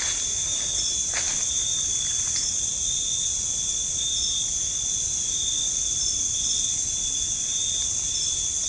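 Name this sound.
insects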